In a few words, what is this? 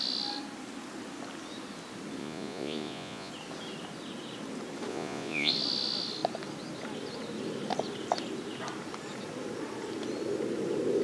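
bird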